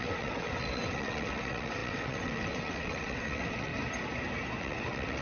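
G scale model coal train of hopper cars rolling along curved track, a steady clatter of many wheels on the rails with a thin high squeal running under it.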